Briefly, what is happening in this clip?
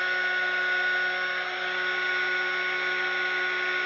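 Small handheld heat gun running steadily, its fan motor giving a rush of air with a steady high whine.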